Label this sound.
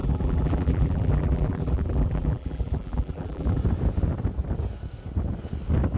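wind noise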